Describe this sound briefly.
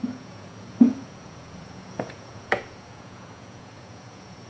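Metal spoon clinking and tapping against a bowl and a glass baking dish while syrup is poured over a cake: a scattering of light, sharp clinks.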